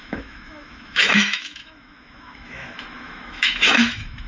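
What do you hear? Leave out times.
Steel floor jack cross beam being handled: its steel parts and safety chains clinking and clanking in scattered, irregular knocks.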